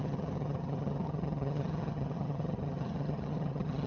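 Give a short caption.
Clone four-stroke single-cylinder kart engine running at steady low revs, with other kart engines around it, as the karts roll slowly in line.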